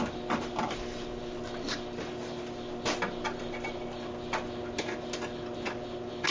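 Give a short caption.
Light, irregular clicks and ticks of small metal parts being handled as radiator mounting nuts are started by hand on their studs.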